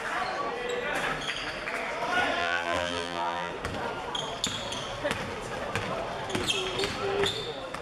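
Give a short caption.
A basketball dribbling and bouncing on a hardwood gym court during play, with players' and spectators' voices echoing in a large hall.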